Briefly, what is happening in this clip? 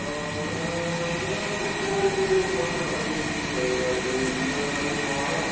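Squid, shrimp and petai simmering in sauce in a wok: a steady sizzling, bubbling hiss.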